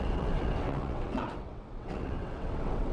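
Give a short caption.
Subway work train's flatcars rolling past on the track: a steady, loud rumble of steel wheels on rail, broken by a few sharp clacks over rail joints.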